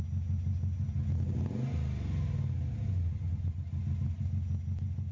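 A loud engine starts suddenly and runs with a deep, rapidly pulsing note. About one and a half seconds in it revs up and settles back down.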